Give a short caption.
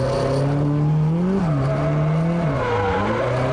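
Honda K24 inline-four engine in a drifting car, revving up and falling back over and over as the throttle is worked through the slide, heard from inside the cabin.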